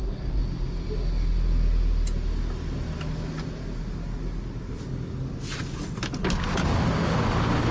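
Car cabin sounds over a low steady rumble, with a click at the start. Near the end come two loud knocks as the car door is opened, then a steady rush of outside noise once the door is open.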